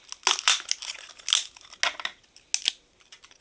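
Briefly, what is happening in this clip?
Clear tape crinkling and tearing as a taped wooden mould is pulled apart from a cured epoxy resin casting. A string of separate sharp crackles and snaps.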